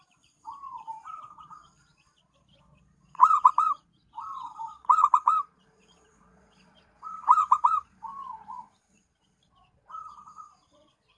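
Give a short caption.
Zebra dove (perkutut) cooing.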